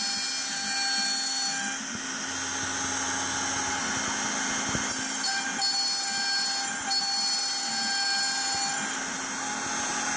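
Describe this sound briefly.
Shapeoko XXL CNC router milling holes in an MDF waste board.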